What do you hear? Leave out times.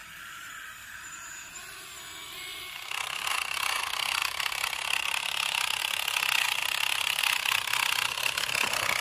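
Small electric motor and plastic gearbox of a toy RC construction vehicle running, a steady buzzing rattle.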